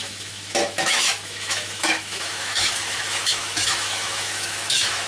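Sliced pig ears going into a hot cast-iron wok of frying ginger, chili and garlic, sizzling in the oil, with the sizzle surging about a second in. A metal spatula then stirs them, scraping against the wok over the sizzle.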